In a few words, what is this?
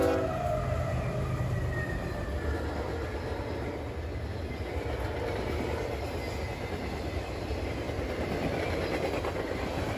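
freight train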